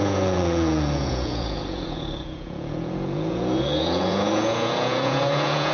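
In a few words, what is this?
car exhaust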